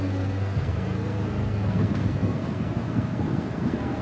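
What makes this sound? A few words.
vehicle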